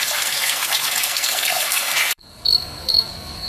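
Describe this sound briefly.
Steady, dense outdoor hiss.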